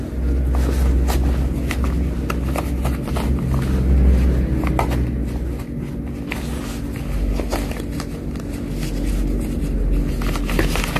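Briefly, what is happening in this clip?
Plastic protective coverall and rubber gloves rustling and crinkling as the gloves are pulled on and adjusted, with many scattered small clicks and swells of low rubbing noise, over a steady low hum.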